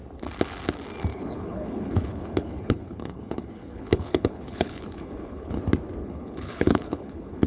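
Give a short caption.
A fireworks display: a rapid, irregular run of sharp bangs and crackling bursts, with several short high whistles falling in pitch.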